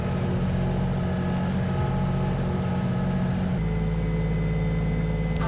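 Ditch Witch SK1050 mini skid steer's diesel engine running steadily as the machine works its hydraulic grapple, lifting and carrying a log section. The engine note changes about three and a half seconds in.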